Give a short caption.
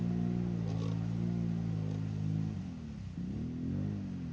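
ATV engine revving hard and unevenly under heavy load as the quad spins its tyres through a deep mud hole, the pitch rising and falling with the throttle.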